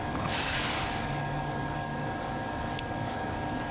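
Inside a standing Hakone Tozan Railway train: a steady electrical hum with several fixed tones, a short hiss about half a second in, a single click about three seconds in, and another hiss starting near the end.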